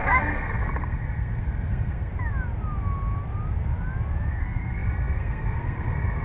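Electric RC helicopter's 4006 630kv brushless motor whining faintly as it is slowly spun up, its pitch sliding up and down with the throttle and climbing near the end. A brief chirp sounds about a third of a second in, over a steady low rumble of wind on the microphone.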